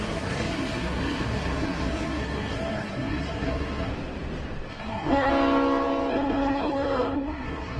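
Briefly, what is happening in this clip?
Leslie RS-3L three-chime horn on a Norfolk Southern GE Dash 9-44CW running light, sounding the grade-crossing signal.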